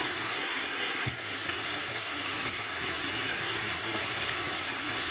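Homemade cardboard diesel engine model running with a steady, even engine-like idle, with one short knock about a second in.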